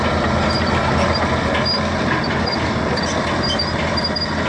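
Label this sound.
bulldozer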